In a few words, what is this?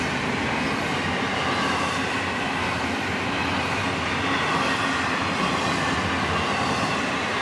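freight train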